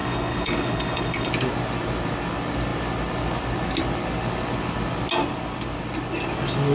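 Hand tools clicking and clinking against the truck's front suspension: scattered sharp metallic ticks, a quick run of small ticks about a second in, and one louder clink about three-quarters of the way through, over a steady low hum.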